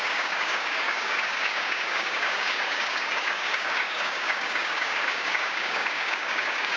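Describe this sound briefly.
Concert audience applauding steadily, many hands clapping together.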